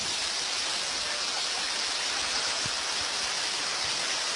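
Heavy downpour: a loud, steady hiss of rain falling on a flooded street, with water running across the road.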